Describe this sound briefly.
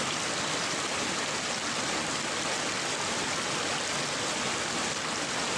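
Stream water rushing past close by, a steady, even rush with no break.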